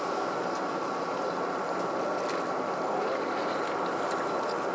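Steady drone of a boat's engine and hull, an unchanging rushing hum with a constant higher whine.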